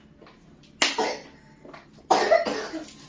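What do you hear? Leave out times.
Small household items being handled on a cluttered desk and dropped into a plastic wastebasket: a handful of separate knocks and clatters.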